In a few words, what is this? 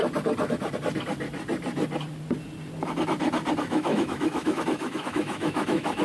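pen on paper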